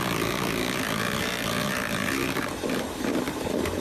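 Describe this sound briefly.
Electric mixer running, its beaters whipping green-coloured whipped cream (chantilly) in a metal bowl to fix cream that has turned porous and full of air.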